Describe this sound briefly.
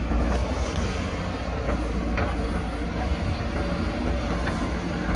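JCB backhoe loader's diesel engine running steadily under load while the backhoe arm swings, dumps soil into a dump truck bed and digs back into the pile. A thin whine comes and goes, and there are several sharp clunks.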